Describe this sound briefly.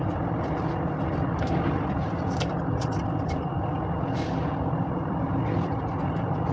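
Small kitchen knife knocking and scraping on a wooden cutting board as red chillies are slit and seeded: a few light, sharp knocks.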